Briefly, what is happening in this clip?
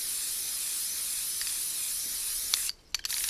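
Aerosol spray paint can (Krylon Fusion) spraying: a few short rattling clicks.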